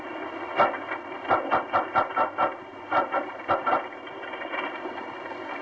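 Hiss of the Apollo 10 onboard cabin tape recording, narrow-band like an old voice recording, with faint steady tones running through it. A string of short sharp clicks comes through in the middle, half a dozen quick ones about a fifth of a second apart, then a few more.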